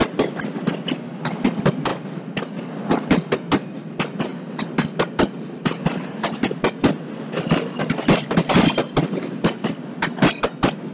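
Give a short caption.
Norfolk Southern intermodal freight train's well cars rolling past close by: a loud, steady rolling noise with rapid, irregular sharp clacks and bangs of steel wheels on the rails and rattling car parts.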